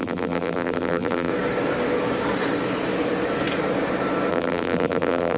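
Model train running on a layout track: a steady mechanical hum with a few faint whining tones, growing slightly louder near the end.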